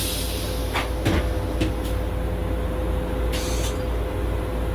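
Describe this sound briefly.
Steady low rumble and a constant hum inside a Long Island Rail Road M7 electric railcar.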